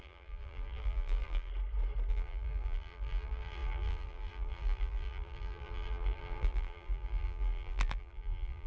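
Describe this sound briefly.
Wind rumbling steadily on a handlebar-mounted camera's microphone while riding a road bike in city traffic, over tyre and traffic noise. Scattered sharp clicks and knocks are heard throughout.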